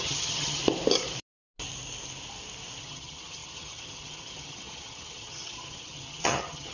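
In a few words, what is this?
frying food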